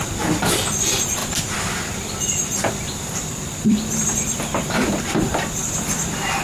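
Crickets chirping steadily in a high band, over scattered knocks and rustles as an acoustic guitar is picked up and handled. About three and a half seconds in, a knock on the guitar sets a low string ringing briefly.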